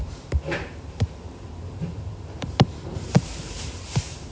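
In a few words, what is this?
screen taps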